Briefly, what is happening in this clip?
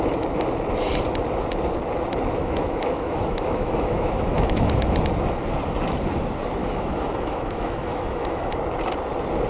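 Bicycle ridden at speed on asphalt: steady tyre rumble and wind noise, with many small scattered clicks and rattles from the bike.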